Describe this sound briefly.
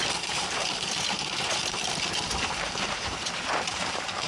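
Small-wheeled snowmobile trailer loaded with an aircraft fuselage being rolled by hand over gravel: steady crunching with many small clicks and rattles.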